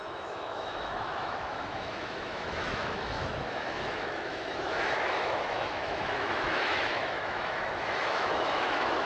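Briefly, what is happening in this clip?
Kawasaki T-4 trainer's twin turbofan engines whining steadily at low power.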